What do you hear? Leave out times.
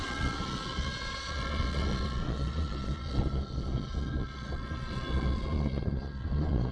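Nitro-powered Thunder Tiger Raptor 50 Titan RC helicopter in flight: its glow engine and rotors make a steady whine whose pitch drifts slowly up and down.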